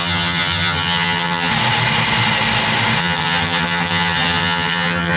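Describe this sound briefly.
Power drill spinning a Grabit Speedout screw extractor into the head of a rusted slotted screw, the extractor's drilling end boring into the screw head. The motor runs steadily.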